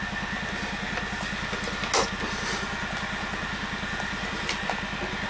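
A steady low, rapidly pulsing mechanical hum like a small engine idling, with a thin steady whine above it and a sharp click about two seconds in.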